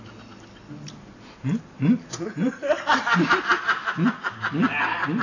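A woman laughing in a run of short, rising giggles, about three a second, starting about one and a half seconds in.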